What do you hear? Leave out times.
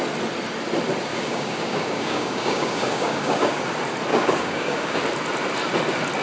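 Running noise heard inside the cabin of a former Keio 3000-series electric train: a steady rumble of wheels on rail.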